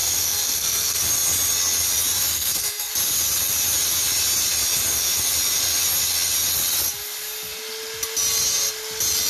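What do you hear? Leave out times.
Angle grinder cutting into a steel tube clamped in a bench vise.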